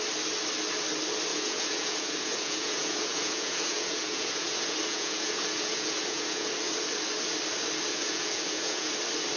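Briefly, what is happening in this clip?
Laboremus forage grinder running on its belt-driven electric motor: a loud, steady whir with a hum.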